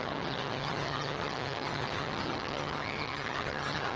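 Outdoor ambience: small birds chirping over a steady low background hum, with one longer bird call about three seconds in.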